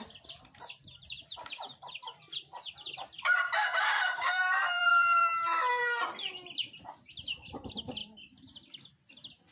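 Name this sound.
rooster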